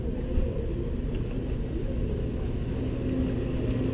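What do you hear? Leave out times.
Steady low rumble and hum of a metro train standing at the platform with its doors open.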